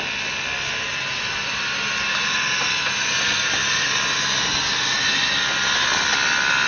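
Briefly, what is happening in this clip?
Standing Bosnian class 83 narrow-gauge steam locomotive 83-180, built 1946 by Đuro Đaković, hissing steam steadily.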